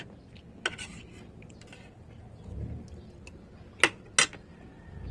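Metal spoons clinking against plates and bowls while eating: a few sharp clinks, the two loudest close together about four seconds in.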